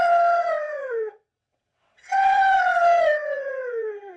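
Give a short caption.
Trail hound howling and baying in a series of about ten loud calls, most sliding down in pitch.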